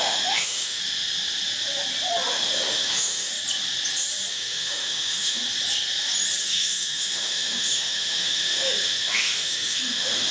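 Steady high-pitched chirring of insects, with a few short bursts of hiss.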